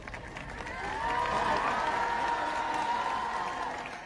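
A large crowd applauding and cheering: clapping throughout, with many voices cheering together from about a second in.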